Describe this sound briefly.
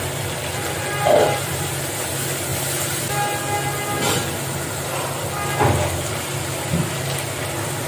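A utensil clinking and scraping in an aluminium bowl as spices and salt are worked into gram flour.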